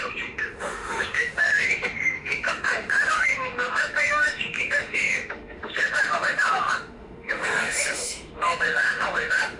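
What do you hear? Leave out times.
A recorded phone conversation playing back: voices talking in stretches, with short pauses between them.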